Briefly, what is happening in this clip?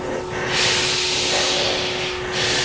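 A woman breathing hard from exertion, faint.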